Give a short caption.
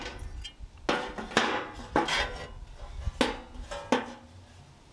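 Hand tools working small metal parts: irregular taps and knocks with scraping and rubbing between them, coming in quick clusters.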